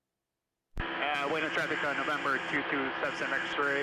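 Dead silence for about a second, then audio cuts in suddenly with a voice over the aircraft radio. It sounds thin and narrow, with a hiss above it.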